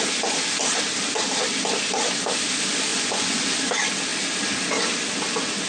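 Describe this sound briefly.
Sliced green chillies sizzling in a wok while a metal spatula scrapes and clacks against the pan in stir-frying.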